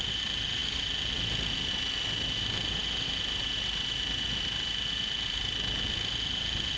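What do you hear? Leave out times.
Align T-Rex 700E electric RC helicopter in flight, recorded from a camera mounted on the helicopter itself: a steady high-pitched whine over the rotor noise, wavering only slightly in pitch.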